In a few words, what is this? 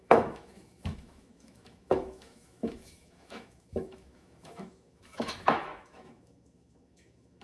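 rolling pin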